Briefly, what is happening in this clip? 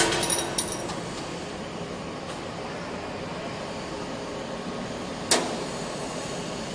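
Steady drone of a square-pipe roll forming line running.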